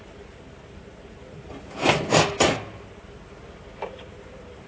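Things being handled in a box or bin on the ground: three loud clunks in quick succession about two seconds in, then two light clicks near the end.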